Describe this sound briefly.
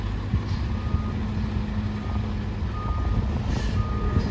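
A diesel fire engine backing up.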